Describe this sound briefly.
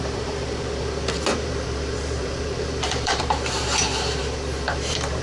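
Scattered metallic clicks and clinks of 1911 pistol parts being handled and set down during disassembly.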